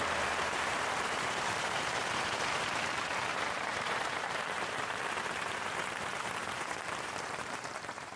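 Audience applause, starting as the orchestra's last chord dies away and slowly fading out near the end.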